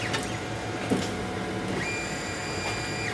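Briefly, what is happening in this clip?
Anycubic FDM 3D printer running: its stepper motors whine at steady pitches that shift from one move to the next, over a constant fan hum.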